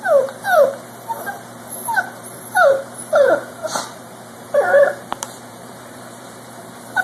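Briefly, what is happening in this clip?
A dog whimpering.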